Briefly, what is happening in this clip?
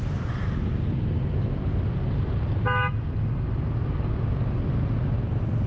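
Dense city traffic of motor scooters and cars, a steady low engine rumble.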